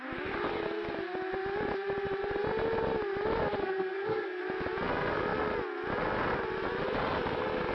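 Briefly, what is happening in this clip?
Racing quadcopter's four Sunnysky 2204 brushless motors and propellers, heard close from the onboard camera.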